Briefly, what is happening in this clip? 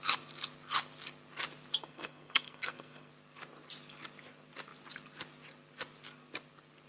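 Close-miked chewing and crunching of papaya salad and raw vegetables, a steady run of wet, crisp mouth clicks.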